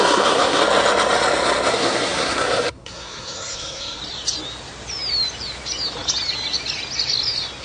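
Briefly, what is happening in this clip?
Radio-controlled scale trucks running, a mechanical engine-like sound that rises and falls.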